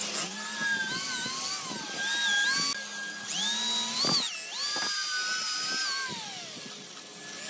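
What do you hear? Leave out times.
Electric drill boring into an old blackened wooden beam, running steadily, with a few knocks and high gliding chirps over it.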